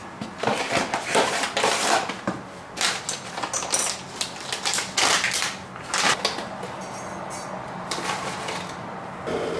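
Cardboard tea box and metal spoon handled on a kitchen counter: a run of quick, sharp rustles and taps for about six seconds, then fainter handling.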